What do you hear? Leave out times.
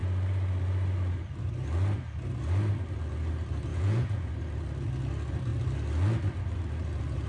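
Allison V-1710 liquid-cooled V-12 aircraft engine running steadily at idle.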